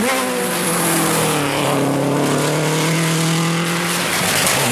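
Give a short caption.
Volkswagen Polo rally cars racing past one after another, their engines revving hard and falling back with each gear change and lift.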